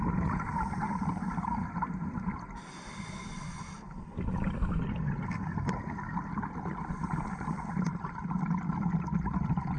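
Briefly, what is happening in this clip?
Scuba regulator breathing heard underwater.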